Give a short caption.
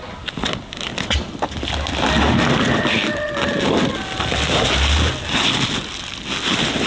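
Woven plastic feed sacks rustling and crinkling as they are carried and handled, with footsteps and scattered clicks.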